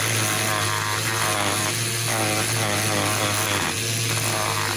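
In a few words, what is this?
rotary tool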